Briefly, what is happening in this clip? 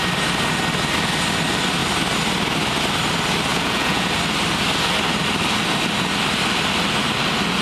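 Airbus H145 twin-turbine helicopter running on the ground with its main rotor turning: a steady turbine whine with thin high tones over the low beat of the rotor.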